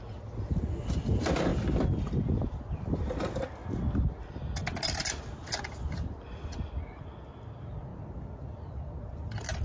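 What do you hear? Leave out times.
Scattered metallic clinks and plastic clunks of hands and tools working on the spark plugs and ignition coils in a car's engine bay.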